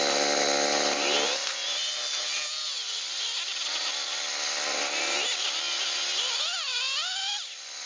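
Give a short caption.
Woodland Mills HM122 bandsaw mill running.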